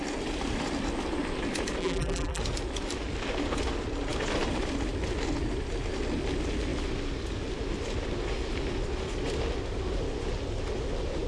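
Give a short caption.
Mountain bike ridden along a woodland trail, heard from a camera on the bike or rider: a steady rumble of tyres over dirt and rocks.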